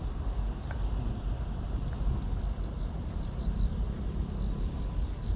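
Steady low outdoor rumble. From about two seconds in comes a quick, even run of short high chirps, about five a second, from a calling animal.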